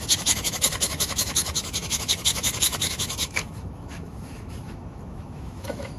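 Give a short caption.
Parmesan being grated on a handheld metal grater onto a wooden pizza peel.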